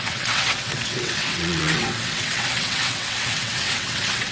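Scrambled eggs and potatoes sizzling in a frying pan, stirred and scraped with a silicone spatula.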